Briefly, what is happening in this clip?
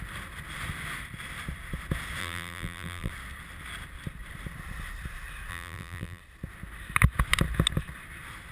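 Skis hissing and scraping over packed snow during a downhill run, with wind buffeting the microphone.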